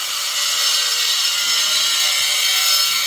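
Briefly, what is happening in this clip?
A power tool running steadily nearby, making a continuous high-pitched whirring, grinding noise.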